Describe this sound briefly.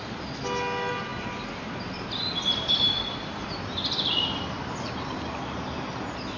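Songbirds chirping and trilling in scattered short phrases over a steady distant city hum.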